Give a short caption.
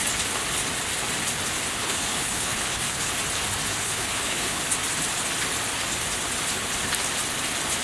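Steady rain falling on and running off a house.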